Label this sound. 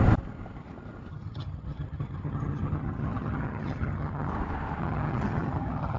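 road traffic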